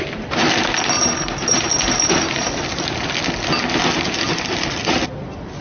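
A dense rattling clatter of many small hard pieces, with faint high ringing, that stops suddenly about five seconds in.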